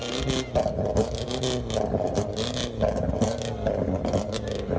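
Street din around cars in a dense crowd: vehicle engines revving, their pitch rising and falling, with clattering noise on top.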